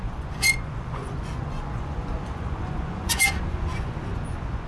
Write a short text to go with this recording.
a spring for securing a yacht to the pier. creaking as the boat bobs on gentle waves